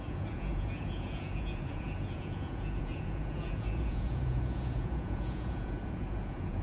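Train running at a station: a steady low rumble with a faint steady whine and a few short hisses of air about four and a half seconds in.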